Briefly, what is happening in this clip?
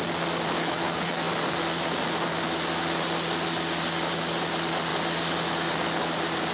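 Boat engine running steadily under way, with a strong hiss over its note.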